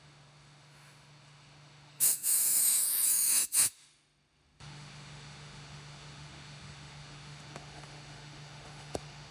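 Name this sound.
power drill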